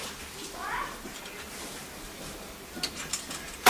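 Knocking on an apartment door: one sudden loud knock near the end, the first of a run of knocks. Before it, low steady room noise with a brief faint rising sound about a second in.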